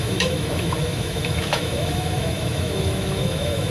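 A wooden spoon stirring soup in a stainless steel stockpot, with two sharp knocks of the spoon against the pot, one about half a second in and one near two seconds in. A steady low rumble runs under it.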